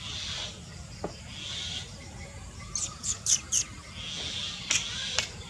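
A rabbit chewing fresh leafy stems, with crisp crunches: four in quick succession about halfway through and a few more near the end.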